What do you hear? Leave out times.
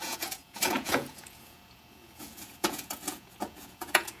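Handling noise: irregular bumps, rustles and clatters as objects are moved about on a table.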